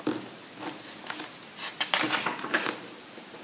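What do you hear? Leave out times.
Pages of a large bound book being turned by hand.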